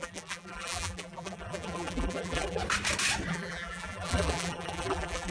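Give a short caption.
Domestic pigeons coming out to feed at a grain tray.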